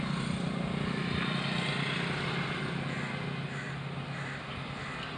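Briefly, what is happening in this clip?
WDP4D diesel locomotive's EMD two-stroke V16 engine drone as the train approaches.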